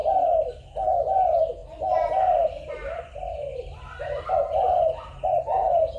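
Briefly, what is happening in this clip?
Spotted dove cooing.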